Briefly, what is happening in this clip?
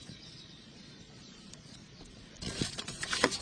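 Raw sliced pig liver being kneaded and mixed by hand with salt and squeezed lime halves in a stainless steel bowl.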